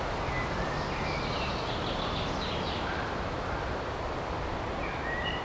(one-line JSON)
{"title": "Сергиев Посад, Московская обл., Россия - Soundscape from the bottom of the dry stream", "date": "2021-05-30 13:46:00", "description": "Soundscape from the bottom of the dry stream. Wind is blowing, birds are singing and screaming, rare fly is buzzing... Some distant sounds like cars and train can be heard.\nRecorded with Zoom H2n, surround 2ch mode", "latitude": "56.30", "longitude": "38.20", "altitude": "209", "timezone": "Europe/Moscow"}